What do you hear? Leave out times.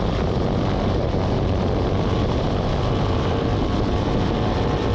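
Single-axle two-wheel tractor's engine running steadily as the machine drives along, a loud even drone with no change in speed.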